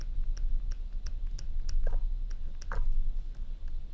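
A stylus tapping on a drawing tablet, about three light clicks a second as dots are put down one by one, with two brief scratchy pen strokes about two and three seconds in.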